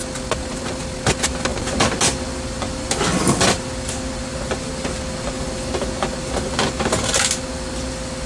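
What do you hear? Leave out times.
Irregular clicks, taps and plastic clatter of a laser printer being taken apart by hand: a screwdriver working at its screws and plastic housing parts and circuit boards being handled. A faint steady hum runs underneath.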